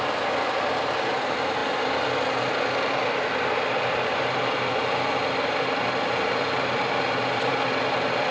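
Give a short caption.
KNUTH KBF 50 drilling-milling machine running: a steady motor hum with gear whine.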